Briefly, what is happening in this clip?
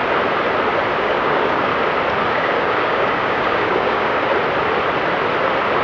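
Steady hiss with a thin, high steady whine above it, the trail camera's own recording noise.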